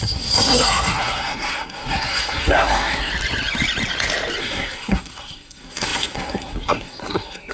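Spinning reel cranked as a small sunfish is reeled in, with a high squeal in the first second over a busy rattling whirr. It grows quieter with a few sharp knocks in the second half as the fish comes aboard.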